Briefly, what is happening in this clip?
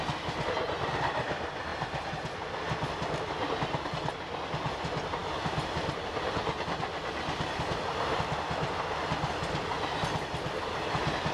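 WDP 4D diesel locomotive approaching and passing with a passenger train.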